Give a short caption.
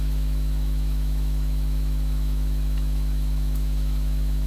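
Steady electrical mains hum, a low buzz with its overtones, unchanging throughout.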